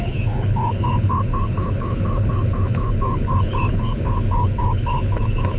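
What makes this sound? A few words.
variometer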